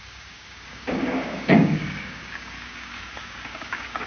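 A drawer full of boxed pen-and-pencil sets being handled and slid shut: a short scraping rattle that starts about a second in, is loudest near the middle, then fades away.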